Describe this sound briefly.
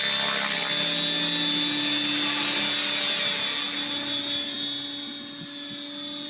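Electric Align T-Rex 700 RC helicopter flying past.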